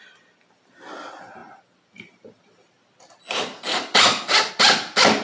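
Cordless drill driving a stepped pocket-hole bit into 3/4-inch plywood through the pocket-hole jig's guide. It cuts in quick short pulses, two to three a second, from about three seconds in, going on steadily at the very end.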